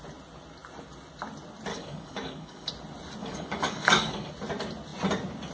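Wooden spoon stirring ground beef in a stainless steel pan, scraping and knocking irregularly against the pan, the sharpest knock about four seconds in.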